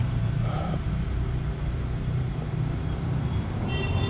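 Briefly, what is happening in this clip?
Wire-feed (MIG-type) welder arcing on a motorcycle's steel rear rack.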